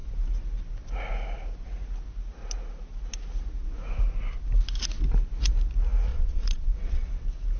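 Wind rumbling on the microphone, with about six sharp metallic clicks of climbing gear on the rope and a couple of brief rustles.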